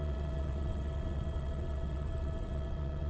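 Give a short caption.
Airbus H125 (Esquilo B3e) helicopter running steadily: the Arriel 2D turboshaft's high steady whine over the low drone of the rotor and airframe.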